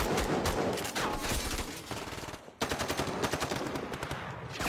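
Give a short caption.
Heavy automatic gunfire from assault rifles: long strings of rapid shots, several guns firing at once, broken by brief pauses.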